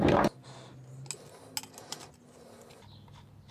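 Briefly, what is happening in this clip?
Small metal clicks and scrapes of an adjustable spanner and locking grips working the front end off a Graco Cleanshot airless-sprayer shut-off valve.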